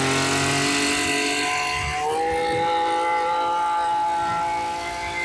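Maruyama BC23CS brush cutter's small petrol engine revving to high speed and held at full throttle with a steady high whine, its pitch stepping up once more about one and a half seconds in.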